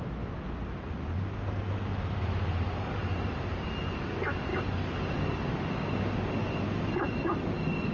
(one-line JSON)
{"title": "大學公園, Taipei City - Traffic and Frog sound", "date": "2015-07-02 20:10:00", "description": "Traffic Sound, Frog sound, in the park\nZoom H2n MS+XY", "latitude": "25.02", "longitude": "121.53", "altitude": "16", "timezone": "Asia/Taipei"}